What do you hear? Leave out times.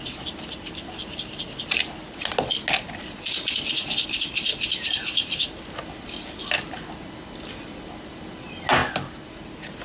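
Plastic blister packaging of a slime kit crinkling and tearing as it is handled, with a run of sharp crackles and a few clicks.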